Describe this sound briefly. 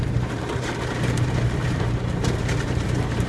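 Hail and rain drumming on a car's roof and windows, heard from inside the car, with scattered sharper clicks of stones striking. A steady low hum runs underneath.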